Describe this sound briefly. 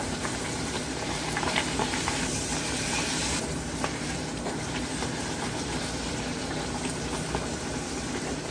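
Wheat-flour puris deep-frying in hot oil in a kadhai, a steady bubbling sizzle.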